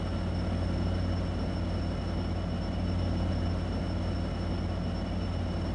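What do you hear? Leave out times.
Diesel passenger locomotive running steadily with a constant low hum and a few thin high steady tones.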